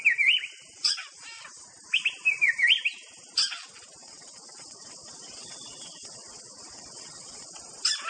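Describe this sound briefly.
White-rumped shama singing.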